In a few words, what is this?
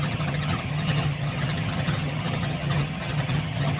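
car engine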